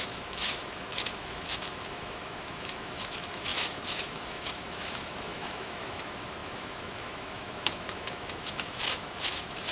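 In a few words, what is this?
drinking straw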